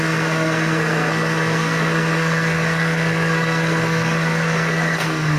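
Juiceman centrifugal juicer's electric motor running at steady speed with a loud hum. Near the end there is a click, and the motor's pitch starts to sink as produce is pushed down into it.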